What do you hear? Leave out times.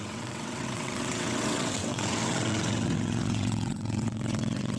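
Harley-Davidson Sportster Forty-Eight's 1200 cc V-twin breathing through Vance & Hines Twin Slash 3-inch slip-on mufflers, riding toward the listener and accelerating, its pitch rising and the sound growing steadily louder.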